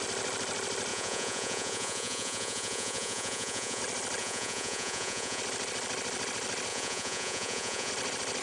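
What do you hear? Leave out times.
Yamaha Majesty YP400 scooter's single-cylinder four-stroke engine idling steadily just after being started.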